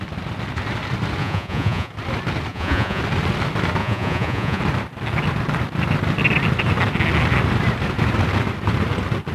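Wind rumbling and buffeting on the microphone outdoors, a steady low noisy rumble that rises and falls irregularly.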